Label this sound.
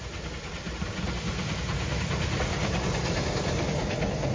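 train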